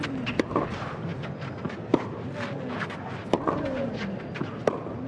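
Tennis rally on a clay court: sharp racket strikes on the ball about every one and a half seconds, with the players' footsteps on the clay between them.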